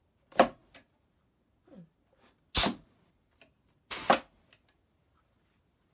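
Pneumatic bath bomb press cycling: three short, sharp hisses of compressed air from its valve and cylinder as the ram presses down on the mold and lifts back up.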